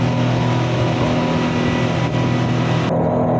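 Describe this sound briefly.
Speedboat engine running steadily at cruising speed, a constant drone.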